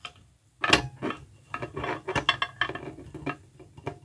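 Small plastic clicks and taps from handling a Super7 TMNT Ultimates Donatello action figure while fitting its bow staff into the figure's hand. One sharper click about a second in, then a run of quick light ticks.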